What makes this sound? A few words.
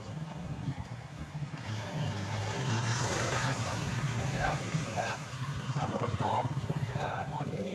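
motorcycle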